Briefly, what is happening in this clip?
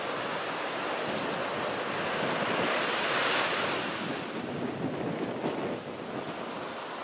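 Ocean surf breaking and washing up the beach as a steady rushing wash.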